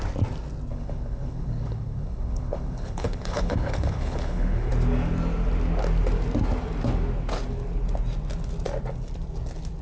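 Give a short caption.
Plastic parcel wrapping crinkling and rustling as it is cut open with a utility knife and scissors and torn apart, with scattered sharp clicks and snips.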